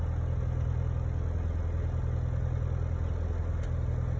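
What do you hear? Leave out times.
Massey Ferguson 135 tractor's four-cylinder gas engine running steadily.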